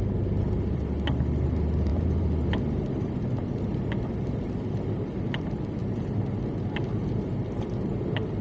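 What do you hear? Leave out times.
A car driving on a wet road, heard from inside the cabin: steady engine and tyre rumble.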